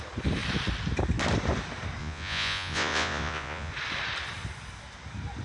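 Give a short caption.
Fireworks display.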